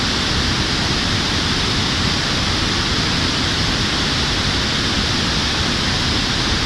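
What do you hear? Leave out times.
Steady rushing of river water pouring over a low concrete weir: an even, hissy rush that does not let up or change.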